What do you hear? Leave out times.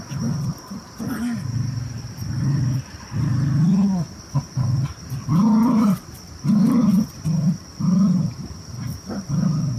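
Cocker spaniel mother and puppies growling in play: short low growls one after another.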